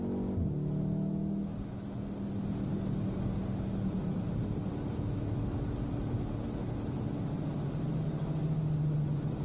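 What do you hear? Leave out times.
2014 VW Golf VII R's 2.0-litre turbocharged four-cylinder engine heard from inside the cabin, accelerating hard with its pitch climbing and dropping sharply at each upshift.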